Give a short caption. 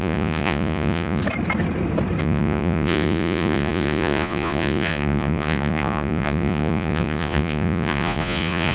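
Steady background noise of a welding workshop, machines and ventilation running.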